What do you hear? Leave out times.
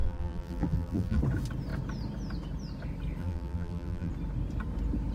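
A vehicle's engine running with a steady low rumble.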